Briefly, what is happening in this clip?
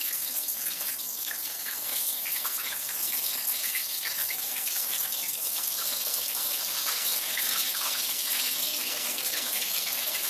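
Oil sizzling in a frying pan as food fries: a steady hiss with small crackles.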